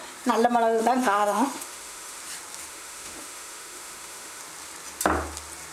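A brief spoken phrase, then a steady sizzle from a pan of green gram frying in oil. A single sharp knock about five seconds in.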